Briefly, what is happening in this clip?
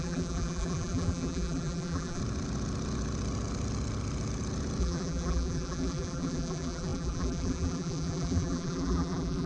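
1941 Boeing Stearman biplane's radial engine and propeller running steadily in cruise flight, heard from the open cockpit with heavy wind rush over it.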